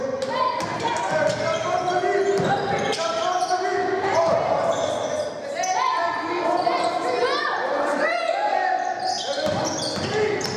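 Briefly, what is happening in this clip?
Basketball dribbled on a hardwood court during live play, with players' and coaches' voices calling out across a large gym.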